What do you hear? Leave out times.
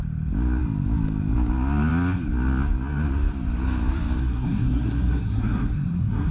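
Yamaha YZ250F motocross bike's four-stroke single-cylinder engine, heard from on board, revving hard and easing off over and over as it is ridden round a dirt track: the pitch climbs through each gear and drops back at each shift or corner.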